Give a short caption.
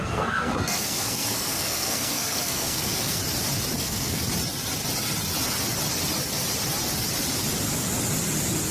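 Storm wind buffeting the microphone in uneven gusts.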